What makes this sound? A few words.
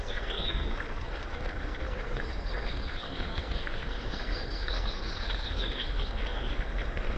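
songbird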